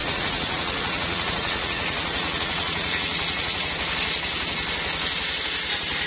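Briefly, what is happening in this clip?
Circular saw blade driven by a single-cylinder diesel engine, running steadily while a log is ripped lengthwise.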